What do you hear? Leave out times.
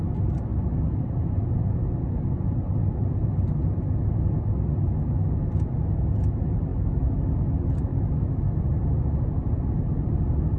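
Steady road and engine noise heard from inside a moving car's cabin: a low, even rumble, with a few faint ticks now and then.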